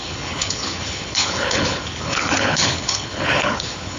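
Several faint, scattered computer mouse clicks over near-silent room tone, as points are clicked to draw a measurement.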